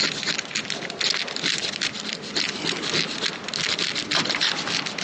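Hand-held blade scraper scraping cured Sikaflex sealant off a fibreglass hull along the rubbing strake line, in short, irregular strokes several a second.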